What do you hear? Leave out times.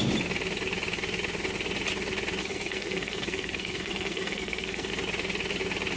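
Oil palm fresh fruit bunches thudding into the bed of a pickup truck as they are thrown in.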